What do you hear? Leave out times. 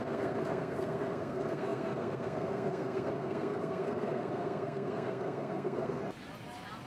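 Airliner cabin noise: the steady drone of the jet's engines and air.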